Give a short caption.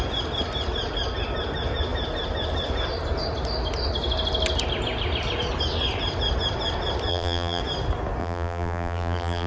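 Wild songbirds singing, in strings of short, quickly repeated high notes, over a steady low rumble.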